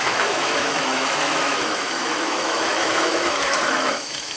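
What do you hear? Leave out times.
Gauge 0m model freight train running on its track: a steady mechanical running sound with a low hum.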